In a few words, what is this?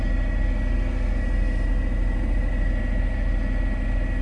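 helicopter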